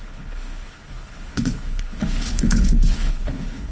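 A short run of keystrokes on a computer keyboard, starting about one and a half seconds in, as a font name is typed into a search box.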